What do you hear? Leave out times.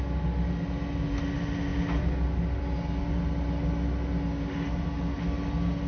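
SANY SY80U mini excavator's diesel engine running steadily while the arm and bucket work.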